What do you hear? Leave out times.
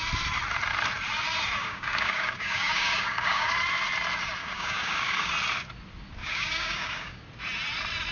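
Electric motor and plastic gearbox of a Huina 1540 RC dump truck running as it drives over gravel, loudest as it passes close.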